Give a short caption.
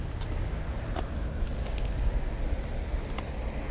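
Ride noise from a bicycle on a wet city street: a steady low wind rumble on the microphone under a constant hiss.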